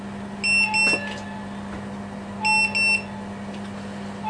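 Inkbird IBT-26S wireless meat thermometer's alarm beeping: short high double beeps about every two seconds, the signal that the probed chicken has reached its target temperature. Under it runs a steady low hum from the running electric grill.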